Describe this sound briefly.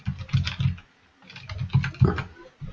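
Computer keyboard being typed on, faint, in a few short runs of keystrokes as a product name is typed into a form field.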